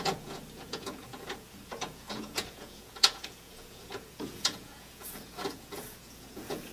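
Screwdriver backing screws out of the gas grill, a string of irregular small clicks and light metal knocks.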